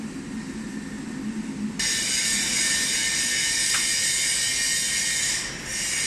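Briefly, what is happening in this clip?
Steady machine noise from a large welding positioner's electric gear drive: a dense hiss with a faint steady whine.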